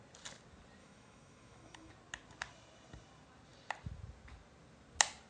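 Plastic back cover of a Micromax Canvas HD A116 phone being prised off by fingers: a series of faint, irregular plastic clicks as the cover's clips let go, the loudest about five seconds in.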